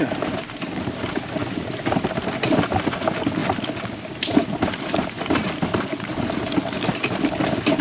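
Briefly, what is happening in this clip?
Loaded fishing tackle trolley being wheeled along a rough path, its wheels and frame rattling and clattering with a dense run of small knocks. The sound is picked up by a camera mounted on the trolley itself.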